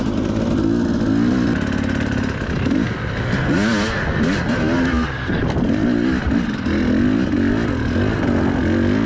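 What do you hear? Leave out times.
Dirt bike engine running under constant throttle changes while riding a trail, its pitch rising and falling.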